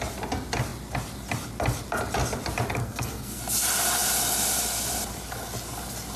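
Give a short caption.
A wooden spoon scraping and tapping a thick roux of flour and margarine in a metal saucepan.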